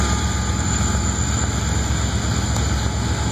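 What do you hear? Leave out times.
Freight train passing close by: the trailing EMD SD40-2 diesel locomotive and the rolling tank cars behind it make a steady low rumble.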